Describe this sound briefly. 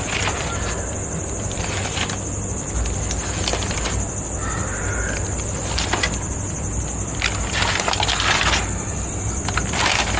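Outdoor ambience: a steady high-pitched drone with a low rumble underneath, broken by scattered short rustles and knocks.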